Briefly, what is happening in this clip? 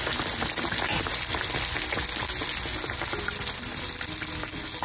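Aloo pie, a potato-filled yeast-dough pastry, deep-frying in hot oil in a wok: steady sizzling and crackling of the bubbling oil.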